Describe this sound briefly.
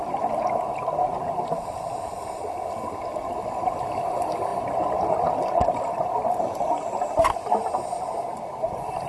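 Underwater ambience at a scuba dive: a steady, muffled wash of water noise with the gurgle of divers' exhaled regulator bubbles. A few sharp clicks come late on.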